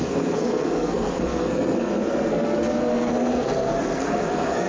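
Electric tram running, heard from inside the car: a steady rumble of wheels on rail, with a motor whine rising slowly in pitch as the tram picks up speed.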